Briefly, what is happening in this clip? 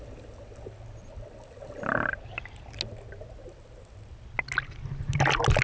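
Water sloshing and splashing around a camera held at the sea surface, muffled as it dips under.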